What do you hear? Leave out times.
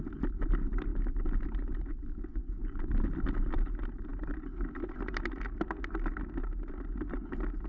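Mountain bike riding fast over a rough dirt forest trail, heard through the rider's own camera microphone: a loud, steady rumble of wind and tyre noise with frequent small knocks and rattles from bumps in the track.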